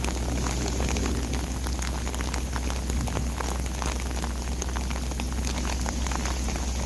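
Heavy rain pouring down, with many sharp clicks of close drops striking, over a steady low rumble.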